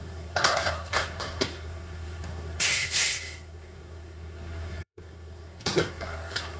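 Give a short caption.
A steel spatula clinking and scraping against a steel kadhai of simmering curry.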